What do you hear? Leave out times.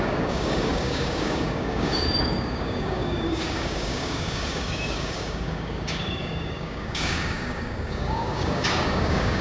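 R62 subway train on the 3 line pulling into the station on the express track and braking to a stop. Its wheels rumble and squeal on the rails, and a whine falls steadily in pitch as the train slows.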